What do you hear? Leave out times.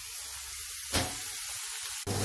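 Venison steaks frying in a pan.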